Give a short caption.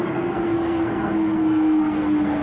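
MTR M-Train electric multiple unit running, with its steady rumble and a single motor whine that falls slowly in pitch, as the train slows.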